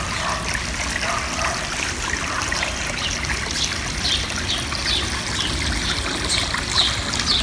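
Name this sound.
fountain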